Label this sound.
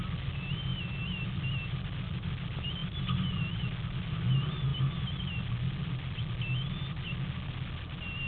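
bird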